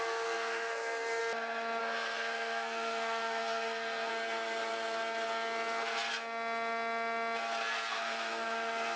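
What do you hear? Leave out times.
Mortising attachment of a combination planer/jointer running as it cuts a mortise in a pine beam: a steady motor hum with a rough cutting noise that swells and eases as the bit works the wood.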